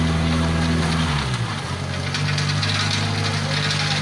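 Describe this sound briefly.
Diesel engine of a self-loading concrete mixer running steadily at high revs.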